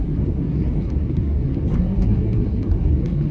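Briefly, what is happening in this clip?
Cabin noise of an Airbus A321 taxiing, its twin jet engines at low taxi power: a steady low rumble with a constant hum.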